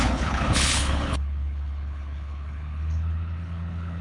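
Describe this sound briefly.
Peterbilt garbage truck's engine running as it pulls away.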